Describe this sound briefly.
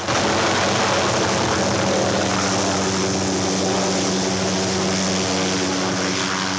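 Small helicopter hovering close overhead: loud, steady rotor and turbine noise.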